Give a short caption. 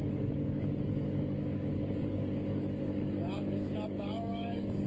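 Suzuki DF300 outboard motor running steadily at cruising speed, a level engine hum over hull and water noise, heard from inside the boat's enclosed cabin.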